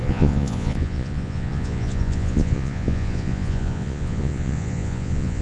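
Open-air ambience of indistinct voices of people talking in the background over a steady low rumble.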